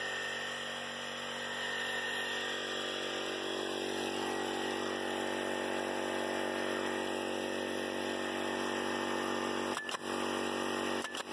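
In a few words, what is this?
air compressor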